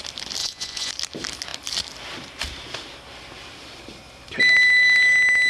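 A breath-alcohol test instrument gives one loud, steady, high-pitched beep about 1.3 s long near the end, the signal that it is ready for a breath sample. Before it come quieter rustling and handling clicks as the breath tube and mouthpiece are readied.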